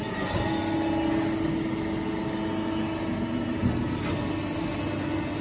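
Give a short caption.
Steady hum of a CNC press brake's hydraulic pump unit running idle, with a constant mid-pitched tone that fades and returns. Three short sharp knocks stand out, spread through the stretch.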